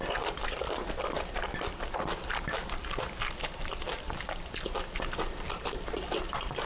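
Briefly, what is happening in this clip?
Close-miked chewing of food.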